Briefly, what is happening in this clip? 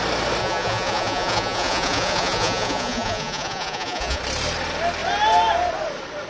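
Mobile crane's diesel engine running steadily under load as it hoists an elephant in a sling.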